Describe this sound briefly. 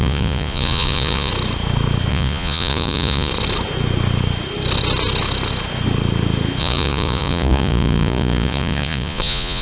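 Domestic cat purring steadily and close.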